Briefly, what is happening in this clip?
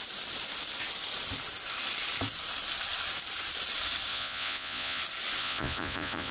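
Cabbage, onion, carrot and potato sizzling in a frying pan over high heat, stirred with a wooden spatula.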